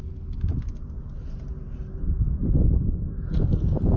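Wind buffeting the microphone: an uneven low rumble that swells in two stronger gusts in the second half, over a faint steady hum.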